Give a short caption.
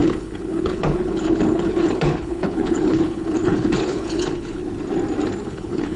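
Scattered clicks and rattles of a light aircraft's cabin door and a bag being handled, over a steady low hum.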